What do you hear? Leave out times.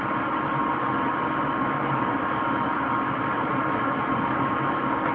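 Steady background hiss with a faint, even hum; no distinct sounds stand out.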